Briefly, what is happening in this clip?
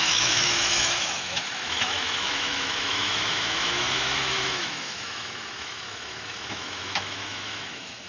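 Kubota M6040SU tractor's diesel engine pulling a loaded trailer through mud, its pitch rising and falling with the load.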